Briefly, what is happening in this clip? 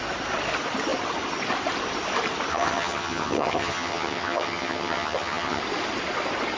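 A shallow rocky stream running steadily.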